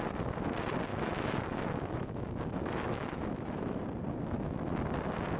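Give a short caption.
Radio-controlled Jet Provost T5 scale model jet flying overhead, its engine a steady broad roar, mixed with wind buffeting the microphone.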